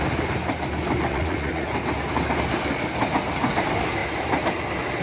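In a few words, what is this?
train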